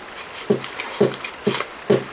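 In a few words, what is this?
chewing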